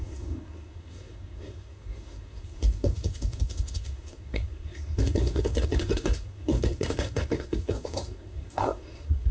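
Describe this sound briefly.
Round dauber being pounced repeatedly onto a plastic stencil: soft, rapid tapping in bursts.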